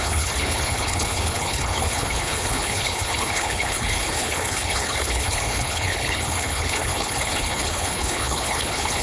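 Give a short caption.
Steady trickle of running water in a small koi pond.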